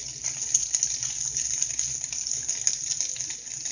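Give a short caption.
Diced chicken frying in oil in a non-stick frying pan: a steady high sizzle with scattered small crackles, stirred now and then with a spatula.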